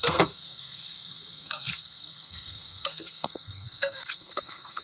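Boondi sizzling as they deep-fry in hot oil in a steel wok: a steady high hiss. A few clicks and scrapes of a metal skimmer against the pan come through it, more of them near the end.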